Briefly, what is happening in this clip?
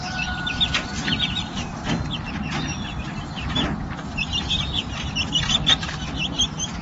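Young grow-out chickens cheeping and clucking in many short, high calls, with a few sharp knocks.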